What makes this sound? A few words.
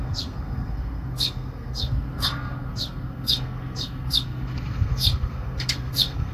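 sparrow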